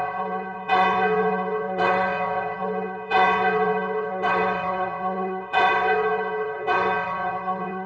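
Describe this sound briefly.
A large church bell cast by Michiels of Tournai in 1957, swung full circle in its frame.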